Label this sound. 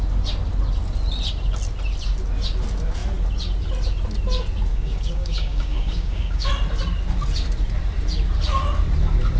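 rooster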